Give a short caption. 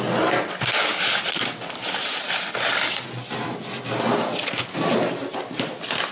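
Kraft paper being handled and folded.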